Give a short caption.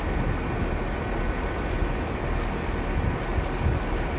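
A train running steadily: a constant rumble with a faint high whine above it.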